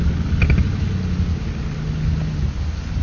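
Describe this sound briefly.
Jeep Grand Cherokee engine working under load as it crawls up a steep rutted dirt climb, its revs rising and falling again and again.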